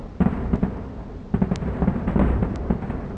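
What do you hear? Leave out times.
Aerial firework shells bursting in volleys of rapid bangs and pops.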